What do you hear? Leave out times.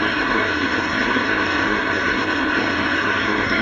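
Motorcycle running at a steady cruising speed on the highway, heard through a bike-mounted action camera: a constant engine drone under loud wind and road noise, with no change in pace.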